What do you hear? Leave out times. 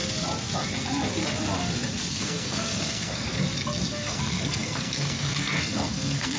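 Beef sizzling on a hot teppanyaki griddle.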